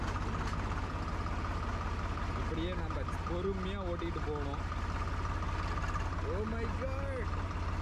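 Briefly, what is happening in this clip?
Farm tractor's diesel engine running steadily as the tractor moves slowly along a dirt track.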